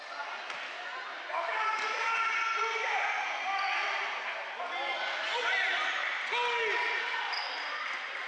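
Basketball bouncing on an indoor gym floor during play, among overlapping shouts and chatter from players and spectators that echo in the large hall.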